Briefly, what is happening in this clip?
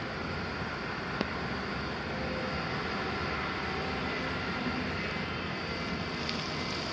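Diesel engines of a Cat wheel loader and a Volvo excavator running steadily.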